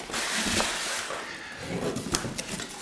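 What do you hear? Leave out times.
Cardboard packaging handled: box flaps and a paper spacer rustling and scraping as a boxed unit is slid out, with a few light knocks.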